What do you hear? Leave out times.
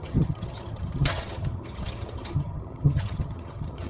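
Wrapping paper rustling and crinkling as a present is unwrapped by hand.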